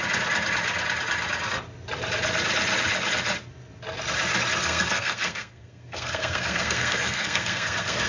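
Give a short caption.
Bowl gouge cutting the outside of a spinning bowl blank on a wood lathe during rough turning, a continuous rough cutting noise. It breaks off briefly where the tool leaves the wood.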